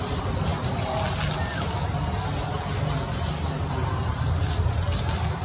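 Steady high-pitched drone of insects calling in the forest, constant throughout, over a low steady background rumble.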